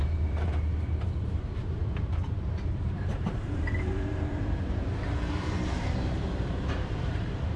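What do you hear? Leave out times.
Steady low rumble of street traffic, with the engines of passing vehicles.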